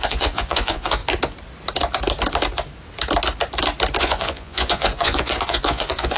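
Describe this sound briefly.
Typing on a ROYCHE Disney Mickey Mouse retro membrane keyboard with round typewriter-style keycaps.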